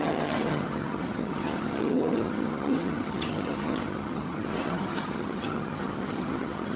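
Household handling noises: a dull thump about two seconds in and a few scattered light clicks and knocks as a person comes to the table and sits down to eat.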